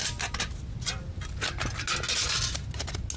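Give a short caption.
Scissors cutting through a thin aluminium drink can.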